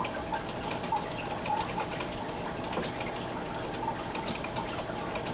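Aquarium water sounds: irregular small plinks and bubbling, a few a second, over a steady hiss with a constant thin high whine.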